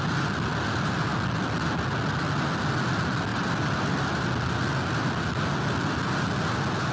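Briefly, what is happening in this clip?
Storm wind and heavy breaking surf picked up by an outdoor pier camera's microphone: a loud, steady rush of noise with no letup.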